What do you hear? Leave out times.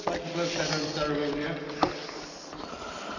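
Rope, gloves and clothing scraping and rustling in short rough bursts during a rope descent.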